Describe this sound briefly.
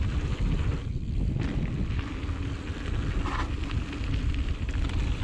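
Giant Reign mountain bike riding fast down a dirt flow trail: wind buffeting the camera microphone over the crackle of tyres on the trail surface and the rattle of the bike.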